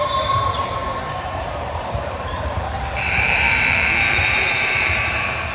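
A basketball bouncing on a gym floor. About two and a half seconds in, a loud, shrill steady signal tone sounds for about two seconds, the kind used to stop play.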